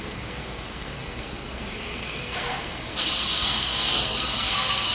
Soundscapes > Urban
Sitio de construccion desde la ventana, a 50m. Construction site from my window, about 50m away Recorded on Zoom F6 with Behringer C2 pair on ORTF